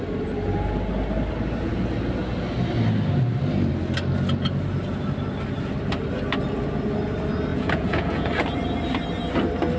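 Car driving, heard from inside the cabin: steady low engine and road rumble with tyre noise, and a few light clicks or knocks.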